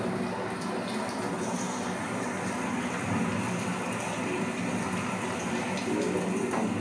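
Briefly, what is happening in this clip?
Rain falling steadily on wet pavement, an even hiss.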